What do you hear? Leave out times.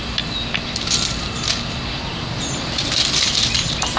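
Dry fallen leaves crunching and rustling in short, irregular bursts, several times over, against a faint steady background.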